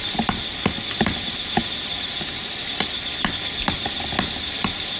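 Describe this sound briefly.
Birds chirping over a steady, thin, high insect drone.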